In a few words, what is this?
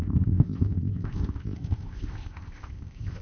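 wind noise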